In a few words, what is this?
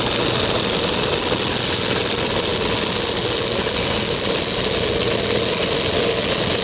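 Stirling engine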